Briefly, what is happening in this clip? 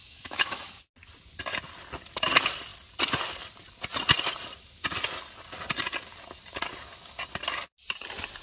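Hand garden tool working dry ground and vegetation.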